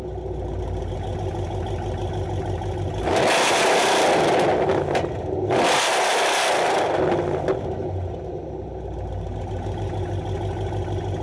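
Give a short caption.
2010 Camaro SS 6.2-litre V8 with long-tube headers, high-flow cats, resonators deleted and Flowmaster mufflers.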